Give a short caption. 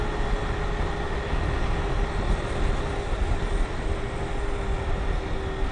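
Steady wind and road noise of a motorcycle being ridden, picked up by a helmet-mounted motovlog microphone, with the bike's engine running underneath.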